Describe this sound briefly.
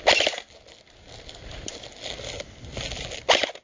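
Two short bursts of rapid fire from an airsoft gun.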